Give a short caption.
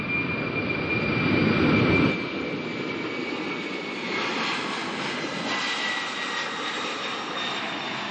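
UPS Boeing 767 freighter's twin jet engines at high power as it rolls past down the runway on its takeoff run.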